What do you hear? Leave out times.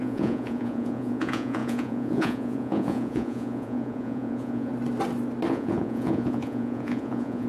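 Scattered clicks and taps of the plastic parts of a netbook's display lid being handled and pried apart, over a steady low hum.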